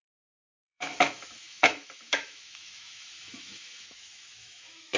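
Chopped beetroot frying with a light sizzle in a nonstick pan. Starting about a second in, a spatula knocks against the pan three times. Near the end a glass lid clinks onto the pan.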